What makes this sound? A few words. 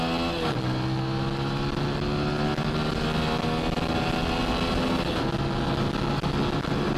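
motorcycle engine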